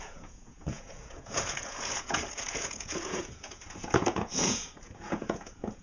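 Plastic packing material crinkling and rustling as a boxed product is pulled out of a cardboard shipping carton, with a couple of light knocks in the first second.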